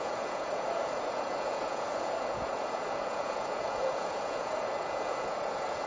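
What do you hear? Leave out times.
Steady rush of a shallow river's current running over stones and through a logjam.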